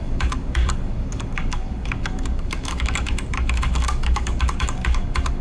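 Typing on a computer keyboard: a long run of irregular key clicks, with one louder keystroke near the end.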